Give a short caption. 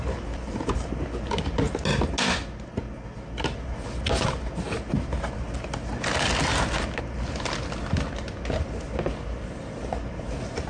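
Clear plastic bags crinkling as a boxed figure and its round display base are handled and unwrapped, with a few sharp knocks of parts against the box or table.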